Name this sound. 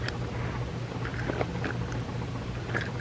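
toy train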